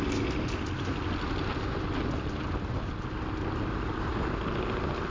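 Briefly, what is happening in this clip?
Cars driving at speed: a steady drone of engine, tyres and wind, with the V8 of the tuned Jeep Grand Cherokee Trackhawk ahead pulling away.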